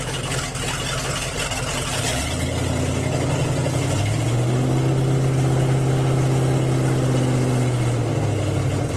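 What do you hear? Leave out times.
MerCruiser 7.4 L (454) big-block V8 idling through a Corsa Captain's Call exhaust.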